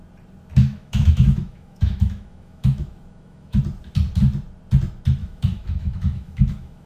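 Typing on a computer keyboard: runs of keystrokes with short pauses between them, starting about half a second in.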